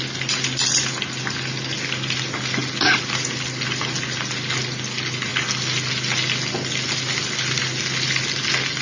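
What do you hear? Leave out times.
Chicken pieces deep-frying in a pan of oil.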